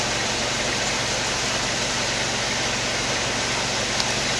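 A car's engine and tyre noise heard from inside the cabin while driving slowly on a rough dirt road: a steady low hum under an even hiss.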